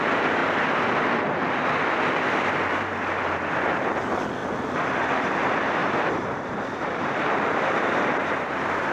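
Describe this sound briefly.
Wind rushing over a helmet-mounted camera's microphone while riding a Yamaha Super Ténéré motorcycle, with the engine's steady low hum underneath.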